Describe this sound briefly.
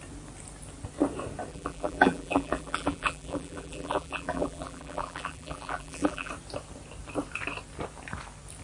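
Close-miked eating sounds: chewing and lip smacking, with many short, sharp mouth clicks scattered throughout, as rice and chicken fillet are eaten with the fingers.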